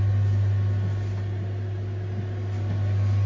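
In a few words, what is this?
electrical hum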